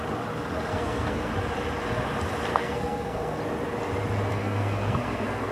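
Airbus A320-214's CFM56 jet engines running at a distance as the airliner lines up on the runway, with a faint whine rising slowly in pitch in the second half. Wind rumbles on the microphone.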